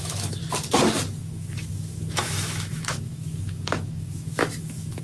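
A steady low hum with a few soft clicks and knocks over it, the loudest about half a second in.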